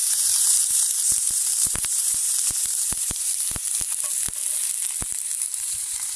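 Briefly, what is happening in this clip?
Oil sizzling in a skillet over a wood fire as vegetable pieces and sausage slices fry.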